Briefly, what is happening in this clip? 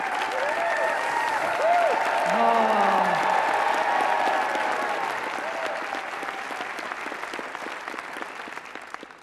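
Studio audience applauding, with cheering voices rising and falling over the clapping.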